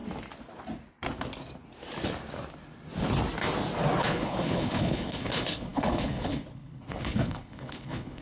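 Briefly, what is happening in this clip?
Footsteps crunching and scuffing over broken glass and plaster rubble, with scattered knocks and clatters of loose debris.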